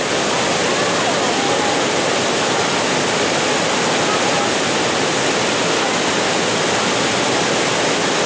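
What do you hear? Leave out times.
Waterfall pouring over rocks: a steady, even rush of falling water.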